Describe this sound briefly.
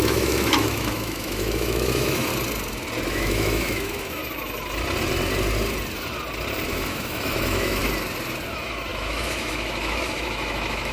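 Wheel loader's diesel engine running.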